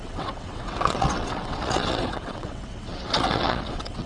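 Soft rustling with a few light clicks while spice powder is added to a plastic plate of gram flour, in two short spells about a second in and again past three seconds.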